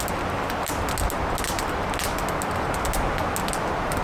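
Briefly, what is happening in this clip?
Campfire of freshly lit split logs crackling, with many irregular sharp pops and snaps over a soft steady hiss.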